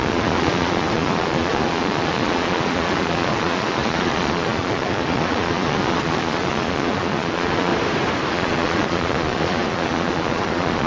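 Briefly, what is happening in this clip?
Lake Michigan waves breaking on a sandy beach: a steady, unbroken rush of surf.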